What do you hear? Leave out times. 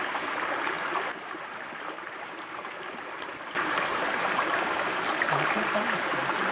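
Stream or river water flowing steadily.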